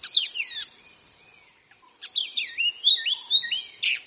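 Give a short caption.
Oriental magpie-robin singing.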